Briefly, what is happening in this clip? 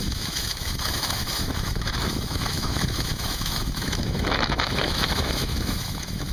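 Wind buffeting the microphone during a fast downhill run on a ski slope: a loud, steady rumble.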